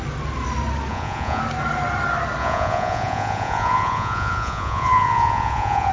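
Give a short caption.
A siren wailing.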